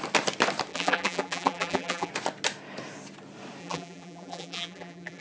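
A deck of tarot cards being shuffled by hand: a quick run of soft card clicks and slaps for about three seconds, then a few fainter taps as cards are set down.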